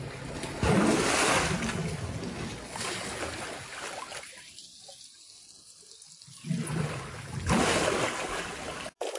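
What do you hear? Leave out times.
Water splashing and trickling as an African elephant drinks, dipping its trunk in the water and lifting it to its mouth with water running off.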